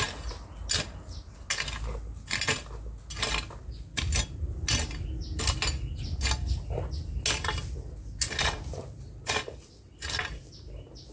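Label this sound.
garden tool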